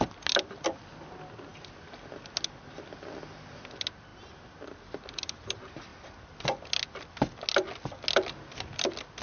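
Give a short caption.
Ratchet wrench clicking in short runs as a 27 mm socket undoes the oil filter housing cap, with sharp taps of metal tool on metal.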